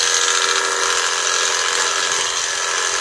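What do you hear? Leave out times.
Corded electric sheep-shearing handpiece running steadily as it clips through a sheep's fleece, a continuous motor buzz.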